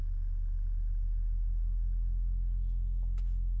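Deep, steady test tone near 43 Hz played through a studio monitor, driving a PVC-pipe Helmholtz resonator bass trap at its tuning frequency.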